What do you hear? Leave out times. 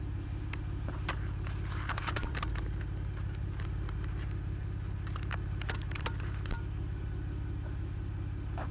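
Vehicle's engine and driveline running, heard from underneath: a steady low hum with a scattered series of sharp clicks, the driveline click being chased.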